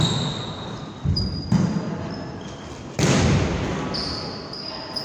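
Volleyball rally in a large gym hall: the ball is struck about four times, each hit echoing off the walls, with short high squeaks from sneakers on the wooden court.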